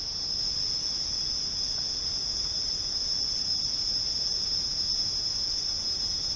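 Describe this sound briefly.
Steady chorus of insects.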